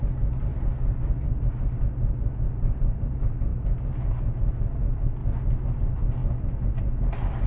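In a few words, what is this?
plastic bag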